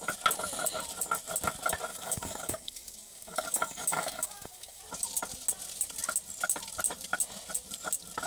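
Stone roller rocked and rolled over a stone grinding slab (shil-nora), crushing onion into paste. Quick repeated knocks and scrapes of stone on stone, several a second, with short pauses about two and a half and four and a half seconds in.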